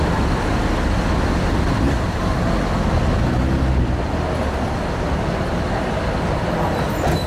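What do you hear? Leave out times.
Steady street traffic: cars, a motorcycle and buses driving past.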